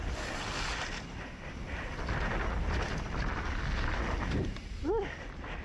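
Wind rushing over an action camera's microphone as a downhill mountain bike descends a wet, muddy dirt trail, with the bike rattling over the ground throughout. Near the end, a brief vocal exclamation whose pitch rises then falls.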